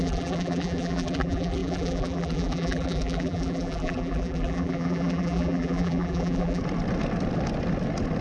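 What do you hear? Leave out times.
Steady, loud rushing of wind over a bike-mounted action camera's microphone, mixed with bicycle tyres rolling on pavement, as a bicycle is pulled along at a run by a husky.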